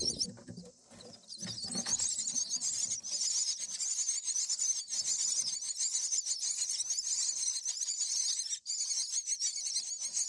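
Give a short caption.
Common myna nestlings begging.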